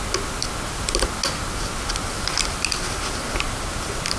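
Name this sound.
loom hook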